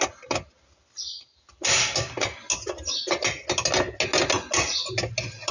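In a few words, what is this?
fuel pump ring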